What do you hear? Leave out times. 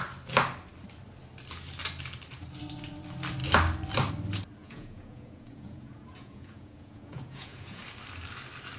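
Kitchen knife tapping and scraping on a wooden chopping board, with dry onion skins crackling as onions are peeled.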